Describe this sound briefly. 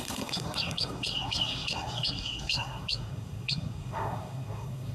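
Hatching chicken chick peeping.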